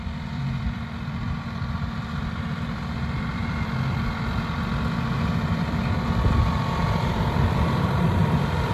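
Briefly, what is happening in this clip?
John Deere tractor engine running steadily while pulling a seed drill across a field.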